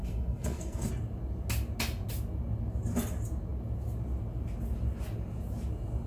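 A few light clicks and knocks as a glass mixing bowl and kitchen utensils are handled on a countertop, over a steady low hum.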